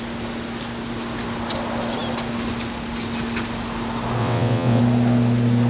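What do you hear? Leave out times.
A small bird chirping faintly outdoors.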